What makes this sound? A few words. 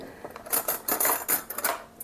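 cutlery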